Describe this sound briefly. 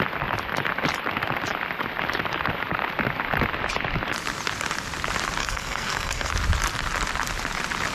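Heavy rain falling on a muddy pond, a dense crackle of drops hitting the water.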